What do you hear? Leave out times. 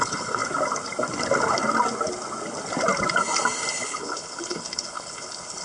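Scuba regulator breathing underwater: a short hissing inhale.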